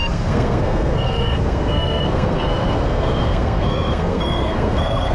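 Paragliding variometer beeping in quick, regular short tones, about one and a half a second, its pitch creeping up over the first few seconds: the climb tone that signals the glider is rising in lift. Heavy wind rumble from the airflow on the microphone underneath.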